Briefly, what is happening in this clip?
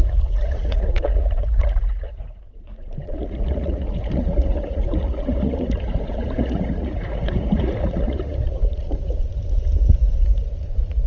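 Muffled underwater ambience picked up through a waterproof camera housing: low rumble and water noise.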